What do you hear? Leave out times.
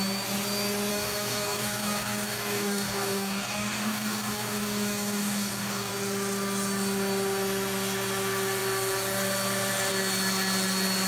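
Steady mechanical hum of a running motor holding one pitch.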